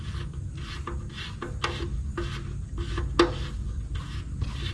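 Braided oil-line fittings being worked and tightened by hand onto a dry-sump oil pan: soft rubbing and scraping with a few sharp clicks, the loudest about two and three and a half seconds in.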